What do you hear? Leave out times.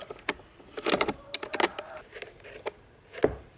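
The plastic base and timer parts of an old electric fan being handled and fitted, giving a string of clicks and knocks of plastic and metal.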